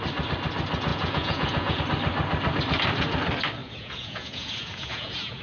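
Honda TMX 125 Alpha's single-cylinder four-stroke engine idling with a rapid, even beat, running with its ignition switch bypassed by a jumper wire. Two sharp clicks come near the end of the idling, and then the engine sound drops sharply to a faint level.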